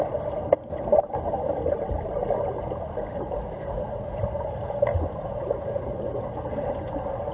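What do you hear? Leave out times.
Swimming-pool water heard through a camera sitting underwater: a steady muffled rushing with scattered sharp clicks and knocks.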